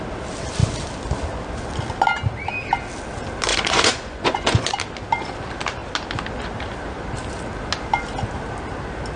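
Handling noise from gear being taken from a bicycle: scattered light clicks and knocks, a short burst of rustling a little under four seconds in, and a brief squeak just over two seconds in.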